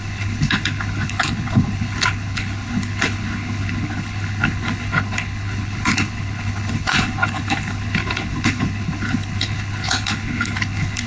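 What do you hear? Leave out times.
Irregular small clicks and taps of metal parts and an Allen key being handled on a Sherline lathe's headstock and motor mount.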